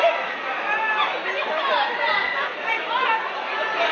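Many voices talking over one another in a hall: steady crowd chatter with no single voice standing out.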